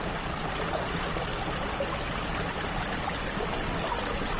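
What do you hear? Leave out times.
Shallow stream running over rocks: a steady, even sound of flowing water that doesn't change.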